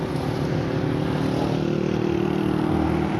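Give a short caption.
Road traffic.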